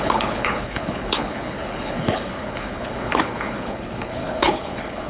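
Tennis ball struck back and forth by rackets in a rally: four sharp pops about one to two seconds apart, with a softer one about two seconds in.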